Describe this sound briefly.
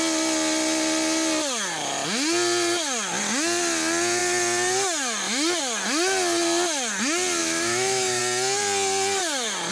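Stihl two-stroke chainsaw cutting into a log.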